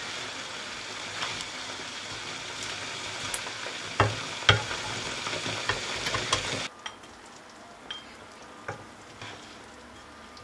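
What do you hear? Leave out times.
A pan of creamy potato stew cooking on the hob with a steady hiss, while a plastic spatula stirs it and clicks against the pan.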